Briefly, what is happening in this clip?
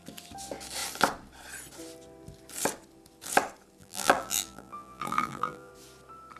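Chef's knife slicing a shallot on a wooden cutting board: irregular sharp strikes of the blade through the shallot onto the board, with crisp cutting sounds between them.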